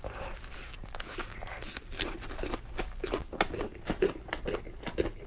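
Close-miked chewing of a mouthful of lettuce wrap: crisp crunching and wet mouth clicks, coming irregularly several times a second.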